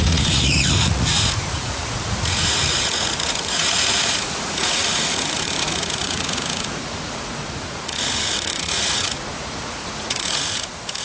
Poznan, Umoltowo, Bronislawa road - elastic fence
a fence made of a thigh, plastic netting squeaking and creaking in the wind.
Poznan, Poland, 22 June 2014